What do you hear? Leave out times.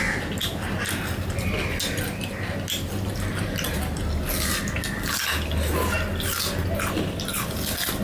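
Two people biting and chewing crisp green amra (ambarella) fruit: many irregular short crunches and wet mouth sounds.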